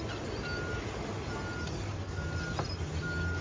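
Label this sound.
bulldozer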